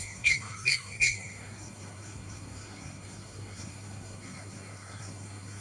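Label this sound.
insects and birds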